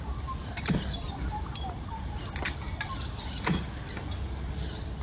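Hand digging of a fence post hole: a steel digging tool is driven down into the soil twice, about three seconds apart, each stroke a short, sharp thud.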